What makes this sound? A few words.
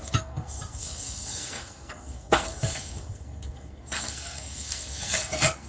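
electric winch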